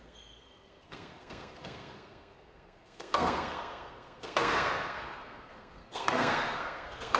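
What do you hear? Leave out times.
Squash ball being hit back and forth in a rally.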